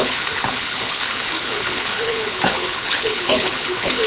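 Ground beef, mushrooms and onion sizzling in a granite-coated frying pan as a wooden spoon stirs them, with irregular scrapes and taps of the spoon against the pan over a steady hiss.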